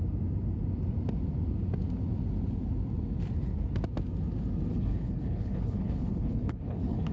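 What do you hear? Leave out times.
Steady low rumble inside the cabin of an Airbus A321 airliner: engine and airframe noise.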